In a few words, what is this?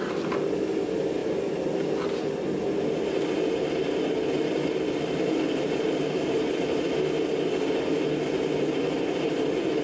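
gas forge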